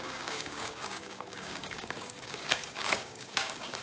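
Fabric ribbon rustling and crinkling as hands gather and twist it into a bow, with a few sharper crackles in the second half.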